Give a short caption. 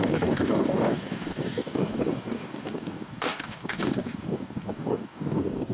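Pulaski axe chopping firewood on a chopping block.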